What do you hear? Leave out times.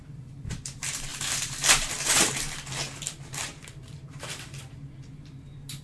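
Hands handling sealed trading-card boxes and opening a card pack.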